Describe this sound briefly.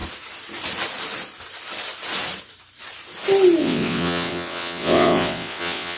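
Crinkling and rustling of a thin plastic shoe bag as sneakers are pulled out of it and handled.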